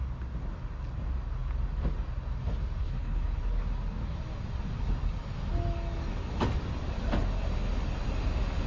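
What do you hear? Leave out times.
Diesel multiple unit running into the platform, its engines rumbling and growing louder as it draws close and passes.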